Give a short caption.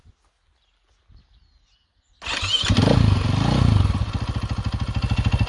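KTM 450 EXC-F single-cylinder four-stroke dirt bike engine through its stock KTM silencer.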